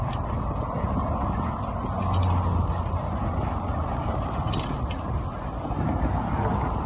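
Electric bike being ridden over a paved sidewalk, its frame and handlebar gear rattling and clicking over the ground with a steady rumble.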